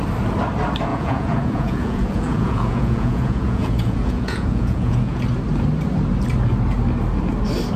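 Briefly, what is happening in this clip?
A steady low rumbling background noise, with faint scattered clicks and taps of a spoon and chopsticks stirring noodles in a paper bowl of soup.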